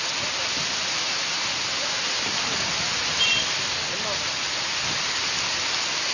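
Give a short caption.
Heavy monsoon rain pouring steadily onto a wet, flooded street, a continuous hiss.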